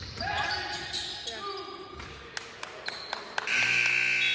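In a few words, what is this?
buzzer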